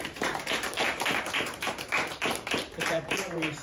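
Audience applauding, with voices talking underneath; the clapping thins out toward the end.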